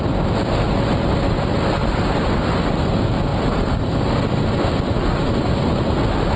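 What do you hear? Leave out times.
Onboard audio from a camera riding on a Skywalker RC plane in flight: steady wind rush over the microphone, with a steady hum from the brushless electric motor and propeller.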